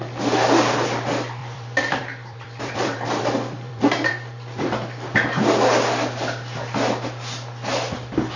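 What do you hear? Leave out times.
A large dog eating and licking out of a stainless steel bowl, its tongue and muzzle clinking and knocking the metal in an irregular clatter mixed with wet lapping. A steady low hum runs underneath.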